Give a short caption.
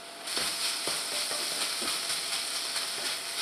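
Bacon, onion and shrimp sizzling in a cast-iron wok while a wooden spatula stirs them, knocking and scraping against the pan in scattered clicks.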